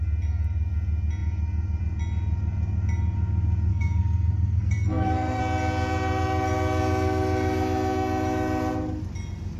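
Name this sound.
freight train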